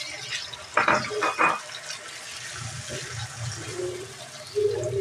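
Chopped tomatoes sizzling in hot oil in a karahi, a steady hiss. About a second in come a few sharp scrapes or knocks, the spatula against the pan.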